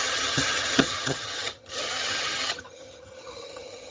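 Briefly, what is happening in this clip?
Electric screw gun driving screws into a plastic chassis brace.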